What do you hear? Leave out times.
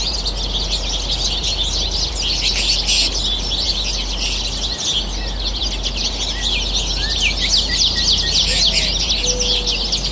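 A flock of American goldfinches chattering and twittering continuously in quick, high chirps.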